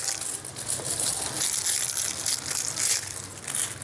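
Thin clear plastic bag crinkling and rustling, a dense irregular crackle throughout, as a plastic eyeglasses case is unwrapped by hand.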